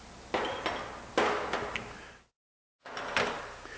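Steel wrenches clanking against the rifle barrel and the workbench as they are worked and put down: two sharp metallic knocks about a second apart, each ringing briefly, then a short dead dropout and a third knock.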